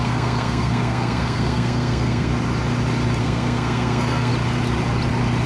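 Steady low mechanical drone of running engines or ground machinery on an airport apron, holding an even pitch, with faint short falling chirps high above it.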